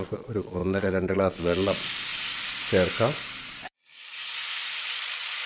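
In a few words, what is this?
frying pan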